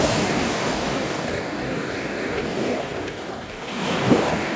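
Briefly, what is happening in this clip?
Surf washing onto a beach.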